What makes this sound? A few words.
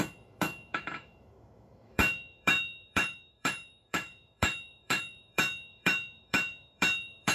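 hammer on anvil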